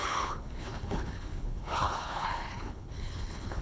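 A man breathing hard and loud through a set of bent-over rows: a forceful breath at the start and another about two seconds in, the breathing of a person under exertion.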